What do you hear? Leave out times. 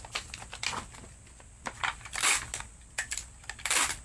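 Packaging material being handled: irregular crinkling and tearing with scattered sharp taps.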